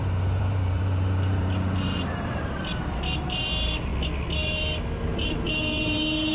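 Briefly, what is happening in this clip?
Tractor engine running steadily under load.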